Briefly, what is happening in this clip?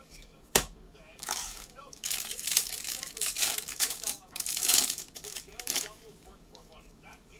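A few sharp taps.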